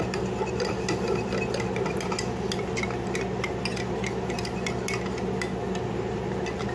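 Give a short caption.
Small metal wire whisk beating a cornstarch-and-water slurry in a glass bowl: a quick, irregular run of light ticks and clinks as the wires strike the glass, over a steady low hum.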